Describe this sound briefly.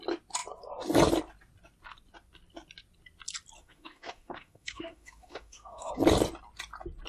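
Close-miked mouth sounds of a person eating spicy meat-and-rice soup with kimchi: steady chewing and crunching made of many small wet clicks.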